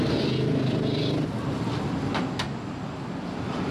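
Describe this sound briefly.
A motor vehicle's engine rumbling loudly as it passes.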